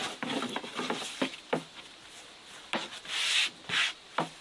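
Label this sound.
rubbing on wood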